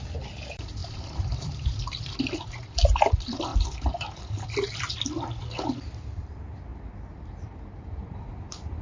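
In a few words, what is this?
running water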